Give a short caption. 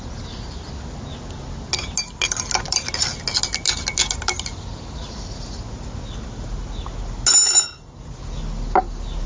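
A metal spoon clinking against a ceramic mug. There are a few single clinks.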